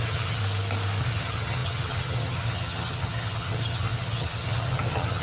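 Onion, capsicum and green chillies sizzling in oil and sauce in a nonstick pot while being stirred with a wooden spatula. A faint tap of the spatula comes about half a second in and again near the end, over a steady low hum.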